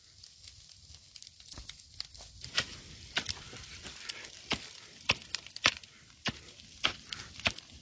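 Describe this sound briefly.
Dry scrub and brush burning in a wildfire, crackling with sharp irregular snaps over a rustling hiss.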